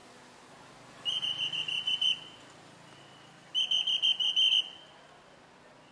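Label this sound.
whistle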